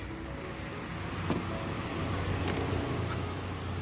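A motor vehicle's engine rumbling low, growing louder through the middle and easing off again, with a couple of light clicks.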